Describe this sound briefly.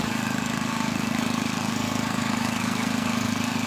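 Briggs & Stratton 8 hp 190400-series single-cylinder flathead engine on a snowblower, running steadily and evenly after a new head gasket and carburettor adjustment, its high speed set to about 3200 rpm.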